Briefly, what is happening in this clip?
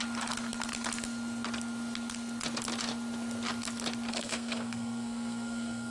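Clear plastic release film being peeled off the double-sided tape on an EPDM roof flashing and crumpled up by hand.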